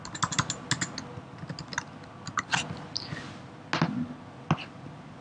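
Light keystrokes on a computer keyboard for the first three seconds, then a louder, sharp mouse click about four seconds in and a second click a moment later.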